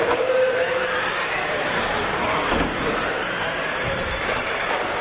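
Radio-controlled stadium trucks racing on an indoor track, their motors making high whines that rise and fall as they speed up and slow down. There is a sharp knock about two and a half seconds in and a lighter one near the end.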